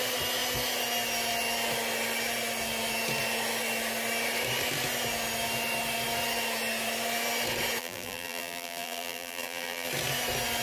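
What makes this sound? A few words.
hand mixer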